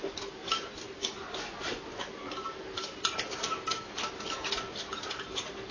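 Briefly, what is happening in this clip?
Chopsticks and a spoon clinking against plates and a glass during a meal, many short sharp clicks and knocks at irregular intervals, over a faint steady hum.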